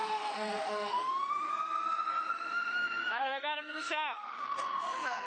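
Emergency vehicle siren wailing: one pitched tone slides slowly down, climbs again from about half a second in, then falls once more. Voices cut in briefly over it about three and a half seconds in.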